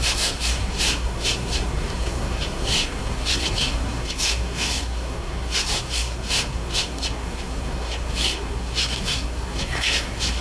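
Scrubbing strokes of cleaning, short and irregular, about two or three a second, with a sharper knock near the end. A steady low electrical hum runs underneath.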